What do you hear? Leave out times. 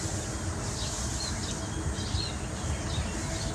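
Small birds chirping: many short, high chirps, repeated again and again, over a steady low outdoor background hum.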